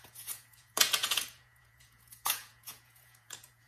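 Plastic spice jar of onion powder being handled and shaken: a quick rattle of rapid clicks about a second in, then a few separate clicks.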